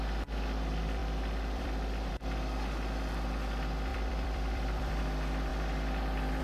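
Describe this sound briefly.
Kioti CK2610 compact tractor's three-cylinder diesel engine running steadily as the tractor drives and manoeuvres with its box blade.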